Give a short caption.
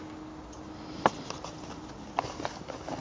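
Handling a paper bag of plain flour and tipping it into a mixing bowl: a few soft crinkles and clicks.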